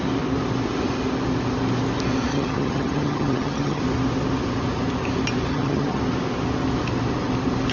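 A sharp metallic click just after the start and a fainter one about five and a half seconds in, from the levers and bolt of an antique mortise lock being worked by hand, over a steady low hum.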